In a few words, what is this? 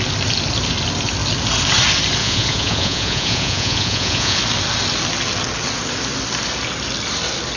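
frying pan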